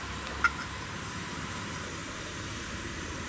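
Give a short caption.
A few sharp light taps from a small spoon knocking against plastic tubs and the bowl as ground fennel is spooned into flour.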